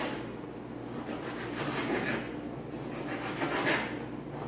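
Kitchen knife slicing through a ripe tomato onto a plastic cutting board: a few faint, soft cutting strokes.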